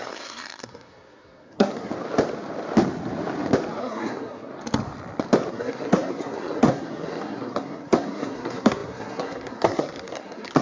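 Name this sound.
fireworks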